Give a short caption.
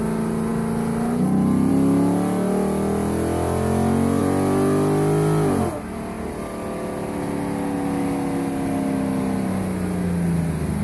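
2010 Dodge Challenger SRT8 with an Arrington Performance 440 cubic-inch stroker V8 running on a chassis dynamometer.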